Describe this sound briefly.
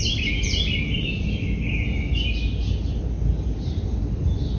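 Wild birds chirping and singing in the background over a steady low outdoor rumble.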